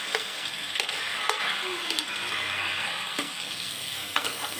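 Sliced onions sizzling and frying in hot oil in a kadhai as they go in and are stirred, with a steady hiss and a few sharp knocks of utensils against the pan.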